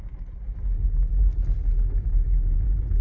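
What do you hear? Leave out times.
Car driving along a dirt road.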